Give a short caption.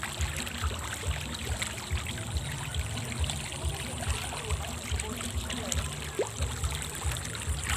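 Pond water splashing and lapping, with many small irregular splashes over a low, uneven rumble; a thin steady high tone sits above it.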